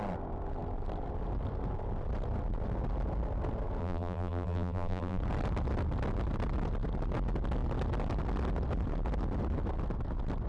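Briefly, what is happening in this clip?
Mercedes SLK at speed on a race track.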